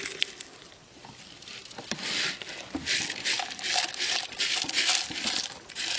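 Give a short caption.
Boiled river snails tipped from a clay pot into a woven bamboo basket.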